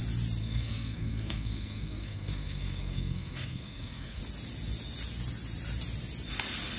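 A steady high-pitched chorus of night insects. From about two-thirds of the way in, crunching footsteps and leaves and undergrowth rustling close by join it and become the loudest sound.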